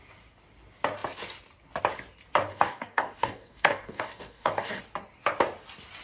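Long-handled broom sweeping over concrete paving slabs: a run of quick scraping strokes, several a second, starting about a second in.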